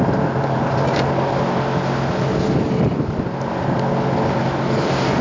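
A fishing boat's engine running steadily.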